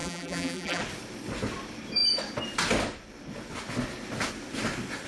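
Irregular knocks, clicks and rustling of things being handled close by, with one brief high squeak about two seconds in.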